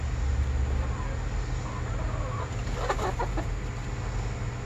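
Hens clucking softly as they settle on their roosting perch for the night, with a short cluster of clucks about three seconds in over a steady background hiss.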